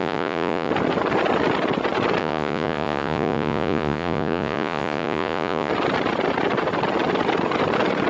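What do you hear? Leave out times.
Mondial Turbo Force 8 40 cm eight-blade fan running at its top speed: a loud, steady rush of moving air with the motor's hum, heard close in front of the grille.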